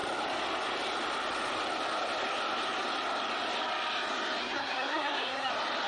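Airbus ACH145 (H145 D-3) five-bladed helicopter climbing away after take-off. Its turbines and rotors make a loud, steady rushing whine.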